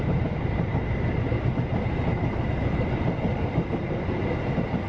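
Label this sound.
passenger train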